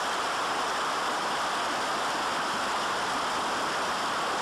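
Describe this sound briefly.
Rushing mountain water: a loud, even noise that holds steady without change.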